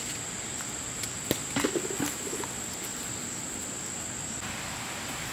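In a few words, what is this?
bamboo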